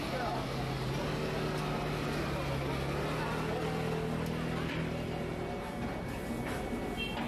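Busy noodle-shop kitchen ambience: indistinct voices over a steady low hum, with a sharp clink about four and a half seconds in and a few more near the end.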